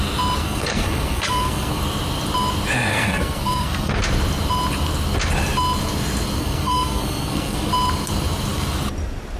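Hospital patient monitor beeping a short tone about once a second, in step with the heartbeat; the beeping stops near the end. A man sighs about two and a half seconds in, and a few soft clicks fall in between.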